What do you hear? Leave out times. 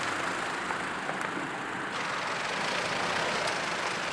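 Mitsubishi Pajero SUV crawling slowly over an off-road course: steady engine and tyre noise with a few light clicks of gravel.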